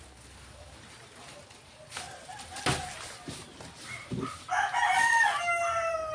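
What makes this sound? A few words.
rooster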